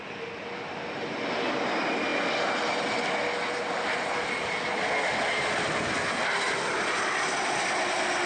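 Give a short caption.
Bombardier CRJ-1000 regional jet's two rear-mounted General Electric CF34 turbofans on landing approach.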